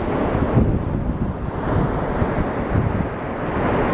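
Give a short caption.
Surf breaking and washing onto a sandy beach in a steady, rolling wash, with wind buffeting the microphone.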